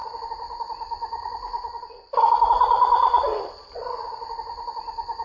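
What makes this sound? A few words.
cat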